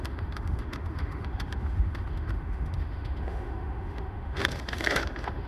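Canada goose pecking pellets out of a bare hand, its bill making quick irregular clicking, crunching taps over a steady low rumble. A short, louder burst of noise comes about four and a half seconds in.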